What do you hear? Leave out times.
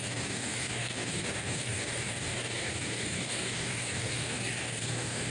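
Steady hiss of falling or splashing water, even throughout with no distinct events.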